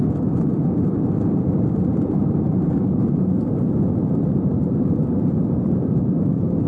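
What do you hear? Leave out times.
Cabin noise inside an Airbus A321-212 climbing out after takeoff: a loud, steady drone of its CFM56 turbofan engines and the airflow, heard from a window seat over the wing.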